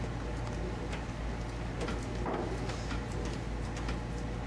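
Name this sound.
room noise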